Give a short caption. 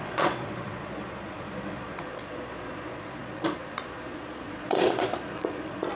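Scattered metal clinks and knocks as bolts, spacers and a motorcycle luggage rack are handled and fitted by hand.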